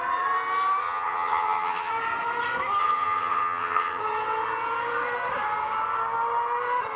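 2013 Formula One car's 2.4-litre V8 engine at high revs, a high-pitched tone that climbs slowly in pitch as the car accelerates, with a short dip near the end.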